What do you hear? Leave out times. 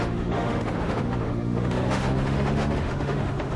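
Motorcycle engine running at road speed.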